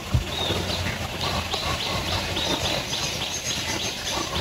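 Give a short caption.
Outdoor garden ambience: many faint, short animal chirps over a low rumble.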